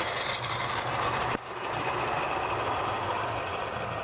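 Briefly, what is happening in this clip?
Tinplate O gauge electric model train running on nickel-silver track: the locomotive's motor whirring and the wheels rattling along the rails, growing louder and fading as the train comes close and moves away.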